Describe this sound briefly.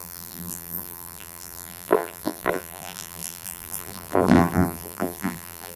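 A spatula knocking and scraping against a frying pan while meat and chopped green capsicum are stir-fried: scattered knocks.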